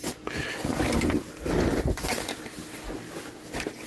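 Soft rustling and handling noises: fabric and small items moved about by hand, with a few light knocks.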